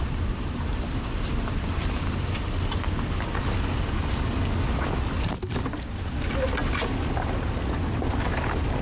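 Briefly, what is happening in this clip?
Off-road vehicle driving slowly along a rutted dirt trail.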